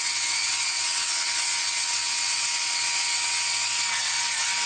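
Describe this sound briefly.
Angle grinder and power drill boring into granite with 22 mm fused-diamond core bits: a steady motor whine over the grinding of diamond on stone.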